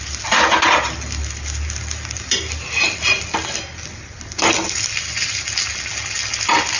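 Potato tikki sizzling in a little oil on a hot iron tawa, browning over a low flame. A steel spatula scrapes and knocks against the tawa four times as it lifts and turns the patty.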